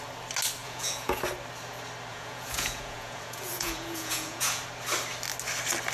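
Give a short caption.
Sharp clinks and knocks of containers handled against the metal pot of an open rice cooker while ingredients are added.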